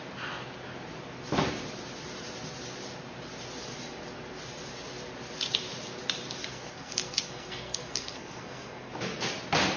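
Raw beef ribs being butchered by hand: a knife cutting and meat being pulled and peeled from the rib bones. There is a sharp knock about one and a half seconds in, and a run of short clicks and scrapes through the second half.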